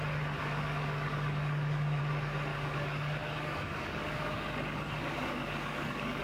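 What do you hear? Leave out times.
Diesel engine of a loaded Tata goods truck running at low revs as the truck creeps forward, a steady low hum throughout.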